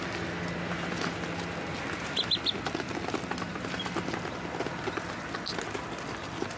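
Yellow ducklings peeping in a few short high chirps, three close together about two seconds in, over many small taps of bills pecking feed from a dish.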